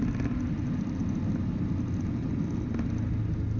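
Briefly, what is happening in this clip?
Vehicle driving off-road on a rough dirt track: a steady low rumble of engine and tyres, with a few light knocks along the way.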